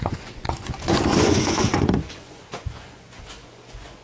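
Handling noise from a video camera being set down: a few sharp knocks and clicks, then a louder rustling scrape of a hand against the camera from about one second to two, then a single faint knock.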